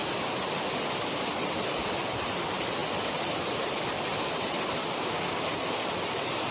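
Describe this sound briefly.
Waterfall: a loud, steady rush of falling water that does not change.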